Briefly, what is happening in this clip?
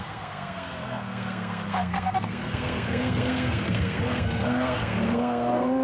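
Rally car engine under hard driving: the note drops as it comes off the throttle.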